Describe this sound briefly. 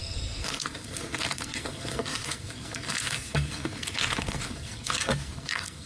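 Earth being tamped down around the base of a freshly set wooden pole with long wooden sticks.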